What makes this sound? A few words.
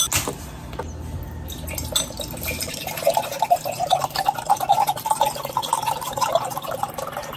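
pouring juice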